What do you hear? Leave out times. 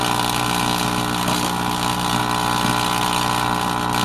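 Microwave oven running with a steady hum while an LCD screen panel burns and sparks inside it, with scattered crackles.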